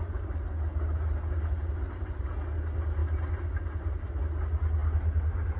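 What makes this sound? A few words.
freight train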